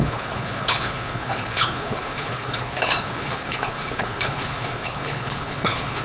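Metal fork clicking and scraping against a glass salad bowl as greens are tossed and picked through: a loose string of light ticks, with one dull thump near the start.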